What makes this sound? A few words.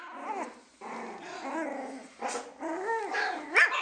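puppy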